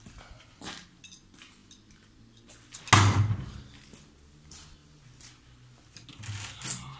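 A thrown knife strikes and sticks in a wooden door about three seconds in: one loud sharp hit with a deep thud from the door panel, dying away quickly. Near the end, softer scraping as the knife is worked loose from the door.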